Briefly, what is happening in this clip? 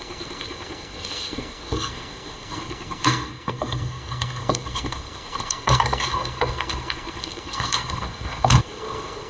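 Clear acrylic plates handled and fitted onto a small magnet-lined model train body: scattered sharp clicks and knocks of hard plastic.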